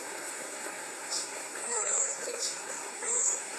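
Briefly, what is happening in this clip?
Steady hiss of rain with many birds chirping and whistling over it, a sunshower nature-sound track.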